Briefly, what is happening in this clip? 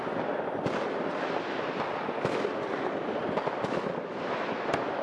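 Fireworks going off all around without a break: a dense, continuous crackle of firecrackers packed with many sharp bangs, and a few faint falling whistles.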